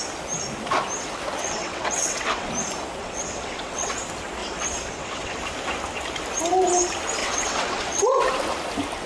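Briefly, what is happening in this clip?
Seawater washing and trickling among rocks in a tidal pool.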